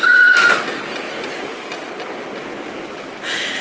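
A woman's short, high-pitched vocal sound about a quarter second in, then quiet room tone; a soft rustle of noise rises near the end.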